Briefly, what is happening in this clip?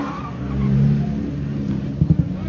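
Cars doing donuts.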